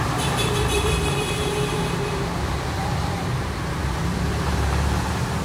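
Steady low background rumble, with a marker writing on a whiteboard and squeaking faintly during the first two seconds.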